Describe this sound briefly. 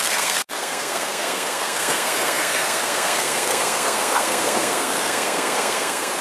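Steady rush of small surf waves washing up a sand beach.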